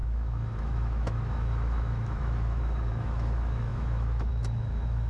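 Cessna 310Q's twin six-cylinder piston engines idling, heard from the cockpit as a steady low drone with a regular throb about two to three times a second. Two faint clicks, about a second in and near the end.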